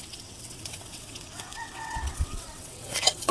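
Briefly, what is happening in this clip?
A rooster crowing.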